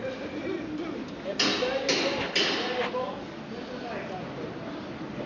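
Indistinct voices of people nearby, with three sharp clinks about two seconds in.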